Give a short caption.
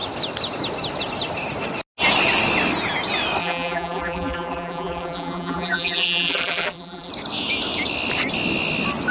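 A chorus of songbirds singing, many repeated trilled phrases overlapping one another.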